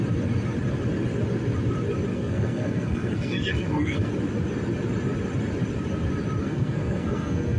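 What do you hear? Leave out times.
Car travelling at about 100 km/h, heard from inside the cabin: a steady rumble of tyre, wind and engine noise.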